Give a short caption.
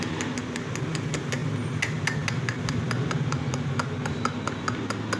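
Runs of sharp clicks and taps from an Indian ring-necked parakeet's beak and claws as it pecks at a hand and steps about on a tiled floor, in quick clusters with pauses between. A steady low hum runs underneath.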